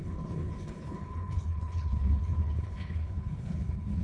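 Cabin running noise of a Class 399 Citylink tram-train in motion: a low rumble of the wheels on the track, swelling a little in the middle, with a steady high-pitched whine over it and a few faint clicks.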